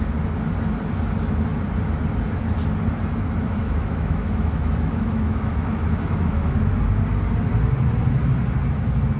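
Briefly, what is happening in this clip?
Scania DC09 five-cylinder diesel of a Scania K250UB midibus running under way, heard from inside the bus with a steady low rumble of engine and road.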